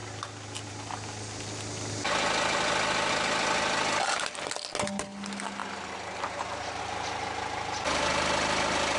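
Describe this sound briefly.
Car engine idling steadily in short cut-together stretches, broken a few times by clusters of sharp cracks and crunches as plastic toys break under the tyre.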